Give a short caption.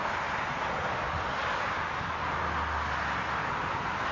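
Airliner turbofan engines running as a steady roar of noise, with an uneven low rumble from wind on the microphone.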